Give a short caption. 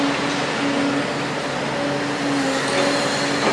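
Doosan DX255LC-5 excavator's six-cylinder diesel running steadily with a constant hum.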